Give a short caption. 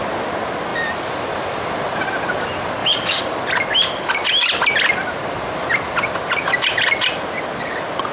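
Parrots calling.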